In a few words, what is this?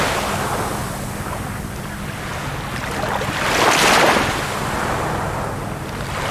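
ocean waves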